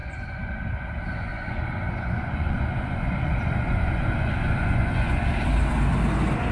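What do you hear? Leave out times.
A heavy truck approaching and passing on the road.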